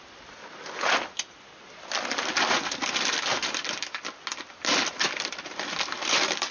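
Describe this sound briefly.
Irregular rustling and crinkling, as of something being handled, with scattered sharp clicks and taps.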